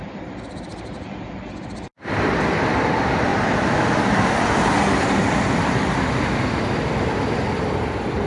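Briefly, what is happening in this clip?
Steady city road-traffic noise with no single event standing out.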